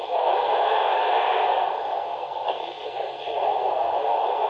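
Steady static hiss of a UHF satcom channel from a Yaesu FT-60 handheld transceiver's speaker, with no voice on the channel at the moment. The hiss dips in level briefly a couple of times.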